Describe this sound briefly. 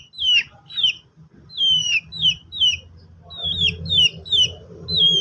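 Chicks peeping.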